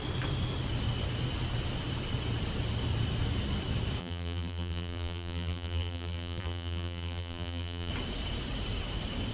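Crickets chirping faintly in a steady, evenly pulsing high trill.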